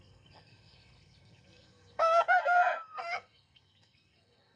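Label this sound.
rooster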